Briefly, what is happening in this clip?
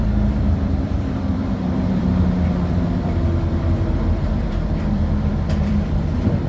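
Interior of a moving ZAZ city bus: the engine and drivetrain running steadily with low road rumble.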